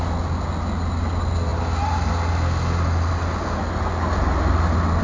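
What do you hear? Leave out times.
Steam tank locomotive hauling coaches slowly towards the listener, heard as a steady low rumble.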